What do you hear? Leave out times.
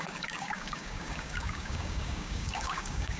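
Running water.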